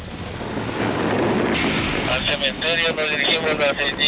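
Motorcycle riding along a street: engine and wind noise in an even rush. About two seconds in, a wavering, voice-like pitched sound joins over it.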